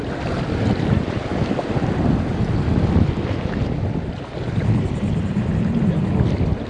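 Wind buffeting the microphone in a fluctuating low rumble, over surf washing onto a beach.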